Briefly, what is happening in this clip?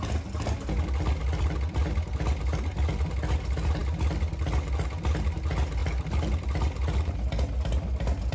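Harley-Davidson Shovelhead V-twin engine running in a few separate takes that change abruptly.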